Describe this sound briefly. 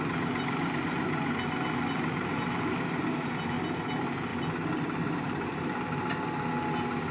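JCB backhoe loader's diesel engine running steadily under load as the backhoe digs and dumps soil.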